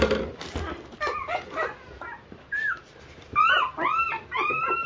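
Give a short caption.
Newborn puppies whimpering and squealing as they crawl: high, wavering cries that rise and fall.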